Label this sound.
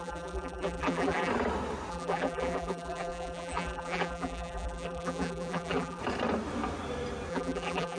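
grain mill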